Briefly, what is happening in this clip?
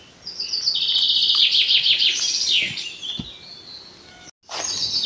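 Small songbirds singing.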